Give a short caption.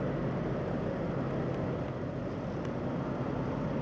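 Parked semi trucks' diesel engines idling, a steady rumble.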